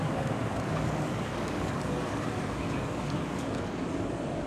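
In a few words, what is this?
armoured car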